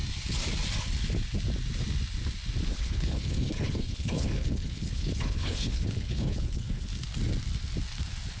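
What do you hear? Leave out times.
Pork chops and zucchini slices sizzling on a Blackstone griddle's flat steel top, with a metal spatula scraping and flipping them.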